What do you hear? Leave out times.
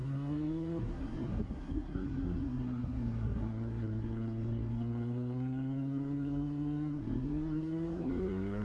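Yamaha YZF-R6 motorcycle's 600 cc inline-four engine running at a fairly steady note.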